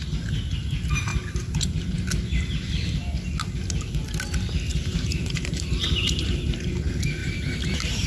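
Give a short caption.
Outdoor ambience: birds chirping in the background, with scattered small clicks and rustles over a low steady rumble.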